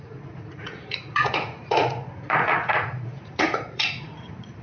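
A metal spoon clinking and knocking against dishes as spices are spooned out: about seven sharp clinks in an irregular run from about a second in to four seconds in.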